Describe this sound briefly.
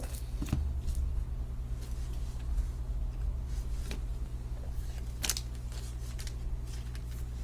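Trading cards in hard plastic holders being handled and set down on a table: scattered light clicks and scrapes.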